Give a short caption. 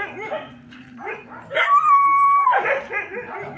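A pack of kennelled street dogs barking and yipping in repeated bursts.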